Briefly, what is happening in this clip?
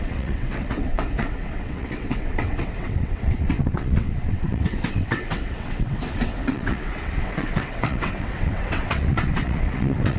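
Heritage railway coach running along the line: a steady rumble of the wheels with clickety-clack over the rail joints, heard from an open carriage window with wind on the microphone.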